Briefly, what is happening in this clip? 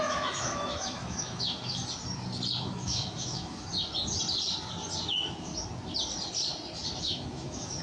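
Dawn chorus of many small birds chirping continuously.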